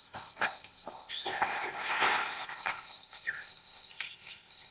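An insect chirping in a steady, high-pitched rhythm of about five chirps a second over a constant high whine. Two sharp clicks and a brief rustle break in near the middle.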